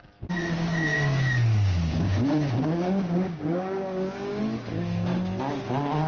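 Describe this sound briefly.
Rally cars racing past on a tarmac stage one after another, engines revving hard, their pitch rising and falling through gear changes as each car comes by, with abrupt cuts between cars.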